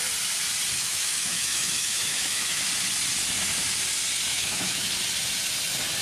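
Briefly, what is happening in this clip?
Great Western steam locomotive hissing steadily as steam blows from its open cylinder drain cocks while it moves slowly.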